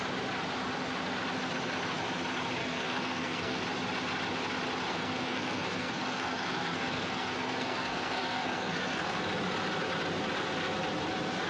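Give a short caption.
Small rice milling plant running: the machines give a loud, steady mechanical noise with a constant hum.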